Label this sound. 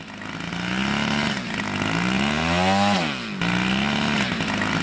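engine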